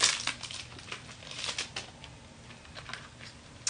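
A small cardboard box of Morinaga Milk Caramel candies being opened by hand: crinkling and rustling of paper and card in short spells, loudest about a quarter second in and again near two seconds.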